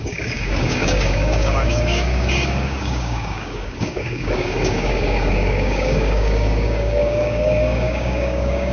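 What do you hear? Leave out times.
Minibus engine and road rumble heard from inside the passenger cabin as the van drives.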